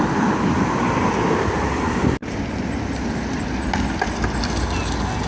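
Steady outdoor hiss of wind and distant traffic that cuts off abruptly a little under halfway. Then a quieter background with a few sharp wooden clacks of skateboards, two close together about three and a half seconds in and more near the end.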